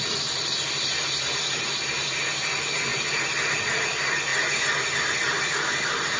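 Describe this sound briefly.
Metal lathe turning a cast-iron brake disc.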